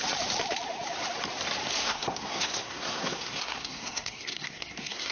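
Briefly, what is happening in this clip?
Dry twigs and bare brush crackling and snapping in many sharp clicks, with rustling, as someone pushes through undergrowth on foot.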